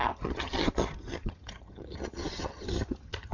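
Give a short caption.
Close-miked eating sounds: a person biting into and chewing braised chicken drumsticks, and pulling the meat apart, heard as an irregular run of mouth clicks and smacks.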